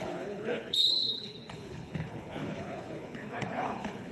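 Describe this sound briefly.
Referee's whistle.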